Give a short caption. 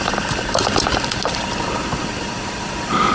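A ginger cat licking and grooming a kitten.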